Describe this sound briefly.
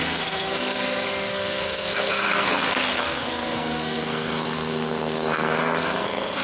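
Align 500 radio-controlled helicopter's rotor and motor whine.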